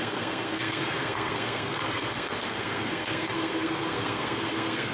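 Masala peanuts in a gram-flour batter sizzling steadily as they deep-fry in hot oil in a kadai, with a few light clicks as a slotted spoon stirs them.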